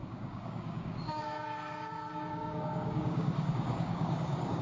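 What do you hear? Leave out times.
Diesel locomotive horn sounding as the train approaches.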